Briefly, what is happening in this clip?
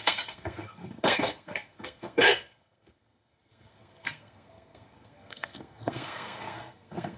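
Kitchenware clattering and knocking on a counter.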